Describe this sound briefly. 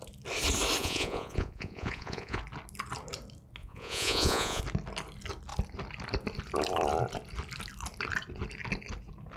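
Close-miked chewing and biting of food, with wet mouth clicks and light crunches throughout.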